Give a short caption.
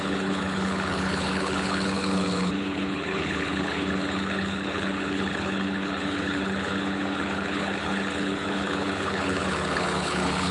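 A John Deere 1025R compact tractor's three-cylinder diesel running steadily with its mower deck and leaf-collection blower engaged, a steady hum under a rushing hiss.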